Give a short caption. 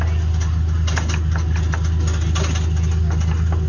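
Tractor engine running at a steady low drone while it tows a wooden passenger wagon, with scattered clicks and rattles from the wagon.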